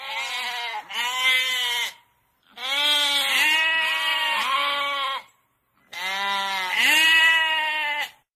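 Sheep bleating: three long, wavering bleats of two to three seconds each, with short silent pauses between them.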